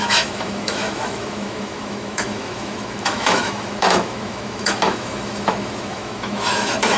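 Metal spatula and fork tapping and scraping on a nonstick griddle as blue corn pancakes are flipped: scattered sharp clicks, the loudest about four seconds in.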